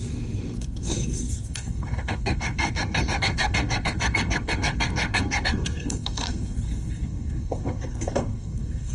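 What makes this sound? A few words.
touchstone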